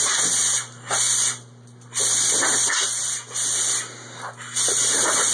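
Compressed air hissing from an air-compressor hose in five short spurts, each about half a second to a second long.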